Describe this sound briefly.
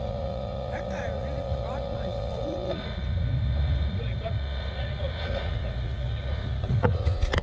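Outboard motor driving a small aluminium boat, running steadily at speed.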